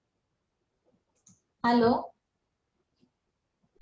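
Dead silence on a video-call line, broken about one and a half seconds in by a single spoken "hello".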